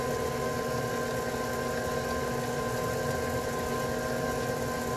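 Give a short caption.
Stand mixer motor running steadily at one speed while its flat paddle beats half an egg into thick choux paste in a steel bowl: an even hum with a constant whine.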